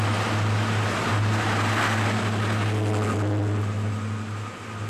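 British Rail Class 55 Deltic diesel locomotive passing close by, its Napier Deltic two-stroke engines running with a loud, steady low drone that eases slightly near the end.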